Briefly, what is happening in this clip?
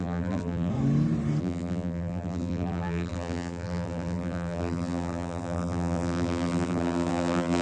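Several stock-car engines racing together on a dirt track, their notes rising and falling as the drivers rev through the bends.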